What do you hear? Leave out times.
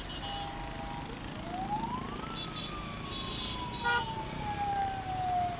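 Busy road traffic, with car and motorcycle engines and several short horn toots.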